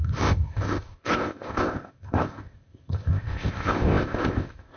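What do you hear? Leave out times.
Scraping and rustling as a mesh bag of split firewood is handled and its drawstring cords are pulled tight: a series of short scrapes at uneven intervals.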